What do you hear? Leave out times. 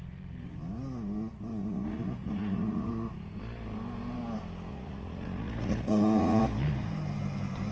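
Husqvarna WR 125 two-stroke dirt bike engine revving up and down through gear changes as it rides the track, growing louder as it approaches.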